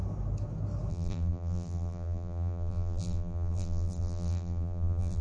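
Handling noise: a few short, crackly rustles scattered through, over a steady low rumble, as the clothes and the phone are moved about.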